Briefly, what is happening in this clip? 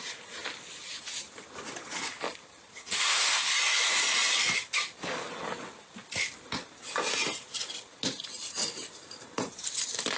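Gym chalk blocks coated in colored powder and glitter being broken and crumbled by hand: irregular crisp cracks and crunches, with the dry rustle of powder rubbing between the palms.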